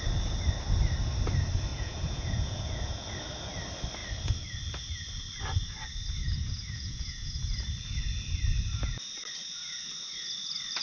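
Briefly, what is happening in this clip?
Crickets and other insects chirp in a steady night chorus.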